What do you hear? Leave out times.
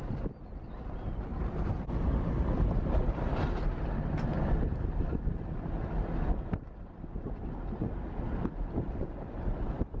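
Wind rushing over the microphone on top of the engine and road noise of a moving vehicle, loud and steady.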